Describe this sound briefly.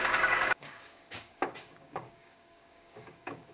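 A few light metal clicks.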